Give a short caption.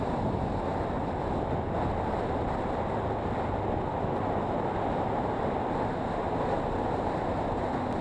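Kawasaki KLE dual-sport motorcycle riding along a gravel track, its engine and tyre noise mostly covered by a steady rush of wind on the microphone.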